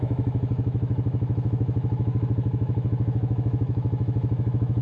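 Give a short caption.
Quad (ATV) engine idling steadily, with a few light clicks and knocks over it.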